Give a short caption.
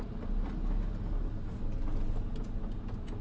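Crawler drill rig running: a steady low engine drone with scattered sharp ticks.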